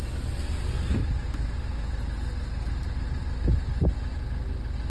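Car engine idling, heard from inside the cabin as a steady low rumble. Two dull thumps come close together about three and a half seconds in.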